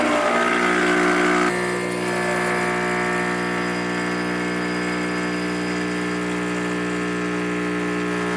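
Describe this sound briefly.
Espresso machine pump buzzing steadily as it pulls a double shot into two glasses.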